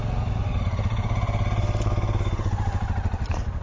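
Motorcycle engines running at low speed close by, one bike's note rising and then falling as it rolls past the microphone. A couple of short knocks come through during the pass.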